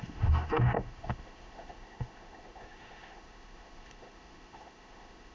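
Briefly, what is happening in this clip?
Underwater sound through a waterproof camera housing.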